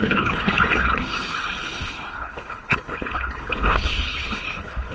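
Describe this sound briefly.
Scuba diver breathing underwater through a regulator.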